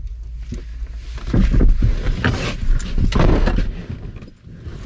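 A man climbing into a pickup truck's cab: a string of knocks and thumps with rustling as he gets in, sits down and pulls the driver's door shut.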